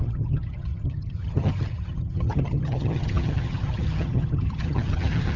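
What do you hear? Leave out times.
Water splashing and sloshing at the side of a boat as a hooked gafftopsail catfish thrashes at the surface and is lifted out, over a steady low wind rumble on the microphone.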